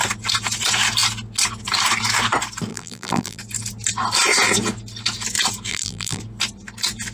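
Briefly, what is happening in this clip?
Eggshell crackling as boiled eggs are cracked and peeled by hand: several long runs of crisp crackles and scattered clicks, with some chewing.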